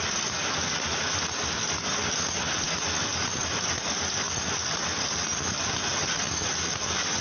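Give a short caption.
Belt-driven screw-making machine running steadily, a dense fast metallic clatter with small screws rattling in its hopper drum.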